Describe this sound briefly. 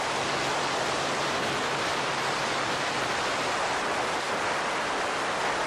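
Robinson R44 Raven II helicopter in flight, heard from a camera mounted outside the cabin: rotor and engine noise mixed with loud, steady wind rush on the microphone.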